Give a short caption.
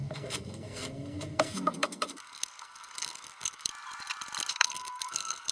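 Metal palette knife scraping and tapping as it spreads thick matte gel medium over a gessoed wooden panel: a run of soft, irregular scrapes and ticks.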